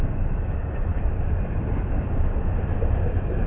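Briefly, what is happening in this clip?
Double-stack intermodal freight cars rolling slowly past, a steady low rumble of steel wheels on the rails.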